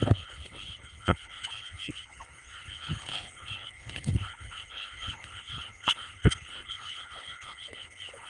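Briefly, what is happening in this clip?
A dense chorus of many frogs calling together, a steady pulsing drone. A few louder thumps and rustles sound close by.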